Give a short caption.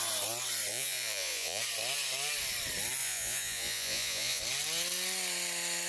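Chainsaw.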